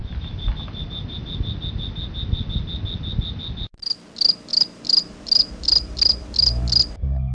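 Crickets chirping: a fast, even, high trill of about seven pulses a second that cuts off abruptly about three and a half seconds in and gives way to a slower, higher chirp about three times a second. A sharp knock opens the sound, and a low hum comes in near the end.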